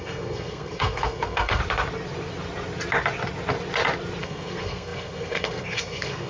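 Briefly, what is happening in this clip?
Kitchen handling sounds.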